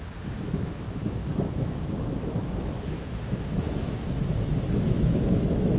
E College Ave, Appleton, WI, USA - Gentle thunderstorm in Appleton WI
Zoom H2, back steps away from the busy street, a lovely gentle thunderstorm rolls in with a light rain.
Wisconsin, United States